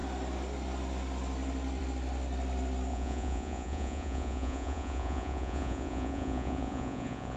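Diesel engine of a loaded Mitsubishi Canter light dump truck labouring up a steep hill as it passes close by: a loud, steady low drone.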